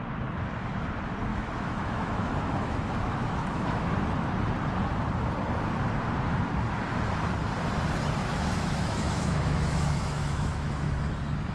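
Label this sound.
traffic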